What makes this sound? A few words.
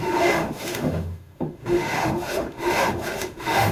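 spokeshave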